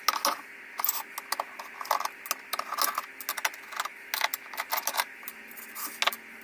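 Irregular small metal clicks and taps as a screwdriver works the screws out of an aluminium 2.5-inch drive bracket holding an SSD, the parts tapping on the wooden bench.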